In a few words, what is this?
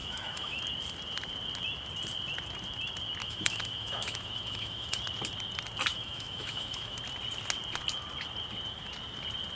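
insects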